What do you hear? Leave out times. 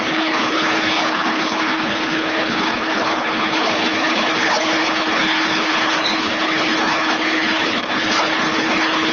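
Diesel engine of a Caterpillar 330C hydraulic excavator running steadily with a constant hum while its demolition jaw crunches into a concrete bridge deck, with scattered sharp cracks of breaking concrete.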